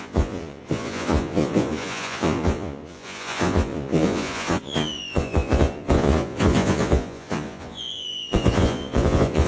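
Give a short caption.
Fireworks display: a rapid, continuous barrage of aerial shell bursts and crackling.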